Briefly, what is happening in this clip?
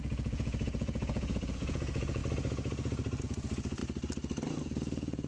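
Enduro motorcycle engine running at low revs, with a few short bursts of throttle, as the bike is worked up a steep rocky gully.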